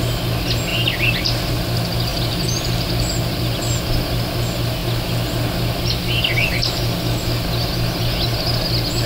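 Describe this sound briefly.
Scattered bird chirps and calls, faint and intermittent, over a steady low hum.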